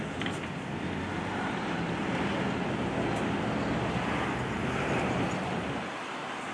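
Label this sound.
road traffic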